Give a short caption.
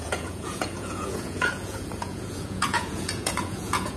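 A metal ladle stirring and scraping through meat frying in a metal pot.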